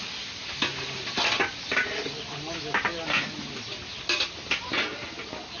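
A long metal ladle stirring and scraping through thick curry in a large iron karahi, with a series of sharp scrapes and clanks against the pan over the sizzle of the cooking.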